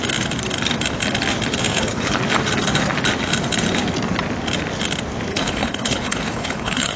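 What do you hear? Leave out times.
A loaded folding wagon's wheels rolling over pavement: a steady rumble with frequent small rattles and clicks.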